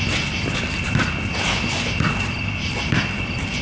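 A basketball being dribbled on a court: three sharp bounces about a second apart, with players' footsteps.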